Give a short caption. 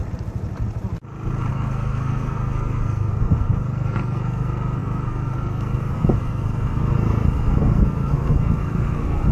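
Motorcycle engine running steadily at low, even speed, heard from on the bike.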